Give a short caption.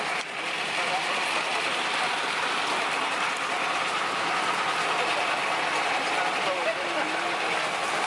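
A motor running steadily, with people talking faintly in the background.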